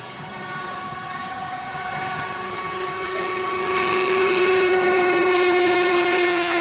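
Electric motor and propeller of a Bixler 2 RC model plane in flight: a steady buzzing tone that grows louder over the second half as the plane passes close, its pitch sliding slowly lower.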